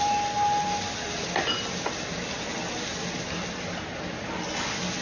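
Steady restaurant background hiss and hum. A brief steady tone lasts about a second near the start. About a second in comes a sharp clink of chopsticks or tableware against a dish, then a lighter one half a second later.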